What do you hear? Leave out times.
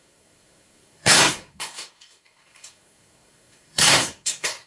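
Umarex Beretta 84 FS CO2 4.5 mm BB pistol being fired.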